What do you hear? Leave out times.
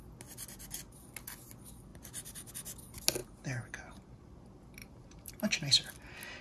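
Glass nail file rasping against the plastic edge of a Mini 4WD chassis in irregular short strokes, filing off moulding burrs.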